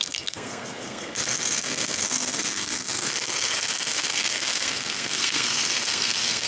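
Ghee sizzling in the wells of a hot paniyaram pan: a few clicks at the start, then a steady frying hiss from about a second in.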